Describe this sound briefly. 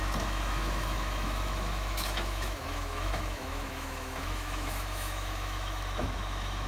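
Side-loading garbage truck's diesel engine idling steadily, with a few sharp clanks scattered through.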